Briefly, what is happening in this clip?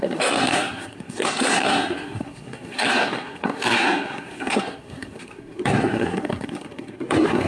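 Hands handling rubber balloons.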